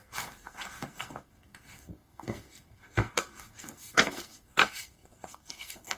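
Loose paper book pages being handled and sorted through: scattered soft rustles and light taps, the sharpest two about four seconds in.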